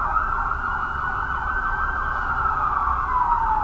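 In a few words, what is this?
siren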